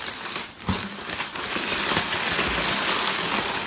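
Packing material crinkling and rustling as hands rummage inside a cardboard shipping box, with a dull thump about half a second in and a sharper knock near the end.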